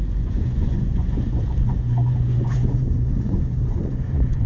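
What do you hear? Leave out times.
Wind rumbling on the microphone.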